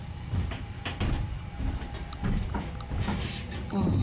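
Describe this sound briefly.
Handling knocks and thumps as a plastic gas can is carried into an enclosed cargo trailer with a plywood floor.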